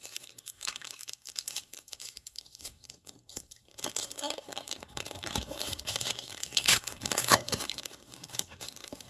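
Plastic wrapper of a 1991 Score football card pack being torn open and crumpled, a crackling crinkle that grows thicker and louder about three and a half seconds in.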